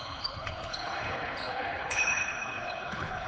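Basketball being dribbled on a hardwood gym floor, with sneakers shuffling and one short high squeak about two seconds in, all echoing in the large gym.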